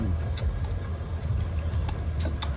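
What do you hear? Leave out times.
Scattered light clicks of chopsticks and spoons against bowls during a meal, over a steady low rumble.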